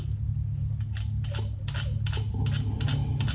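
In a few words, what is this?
pushrod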